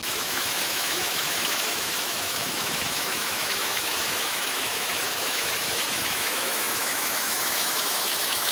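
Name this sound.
fountain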